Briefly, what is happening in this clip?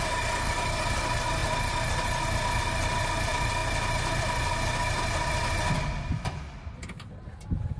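Freshly overhauled Lycoming O-360 being turned over by its electric starter in one long continuous crank to pre-oil the engine, a steady whine that picks up speed in the first moment.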